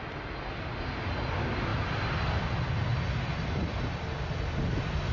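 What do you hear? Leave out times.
Boeing 767 freighter's twin jet engines on the landing rollout.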